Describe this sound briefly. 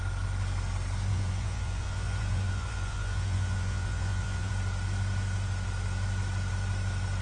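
Chevrolet 350 small-block V8 idling steadily, with a thin steady whine above the engine note.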